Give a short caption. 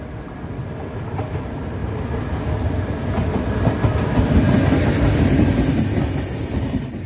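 A TGV 2N2 double-deck high-speed electric train passing.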